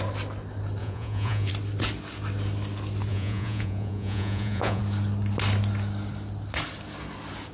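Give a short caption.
Wet mud being scooped and handled with a boot and a high-heeled shoe: soft squelching with a few sharp clicks and knocks.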